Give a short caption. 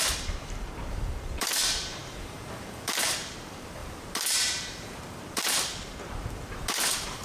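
WE SCAR gas-blowback airsoft rifle fired in single shots.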